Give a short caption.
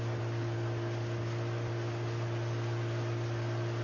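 Motorboat engine running steadily.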